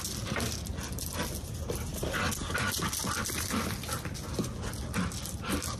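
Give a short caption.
Dog panting as it chases a flirt-pole lure.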